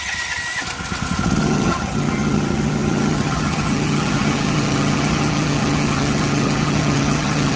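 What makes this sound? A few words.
generator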